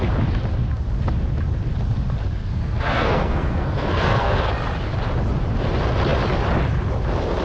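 Wind buffeting the microphone while skiing downhill, with ski edges scraping across packed snow in a run of turns, each a swell of hiss, from about two and a half seconds in.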